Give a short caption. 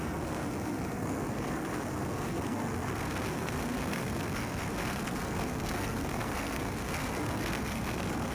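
Heavy wind buffeting on the microphone of a camera riding on a moving bicycle.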